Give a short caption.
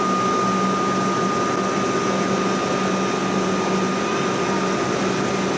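Steady electric hum of a stationary Metro suburban train.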